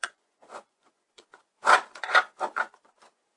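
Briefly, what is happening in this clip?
Fingers pressing Play-Doh into a plastic mould on a plastic toy: scattered soft clicks and rubs of handling.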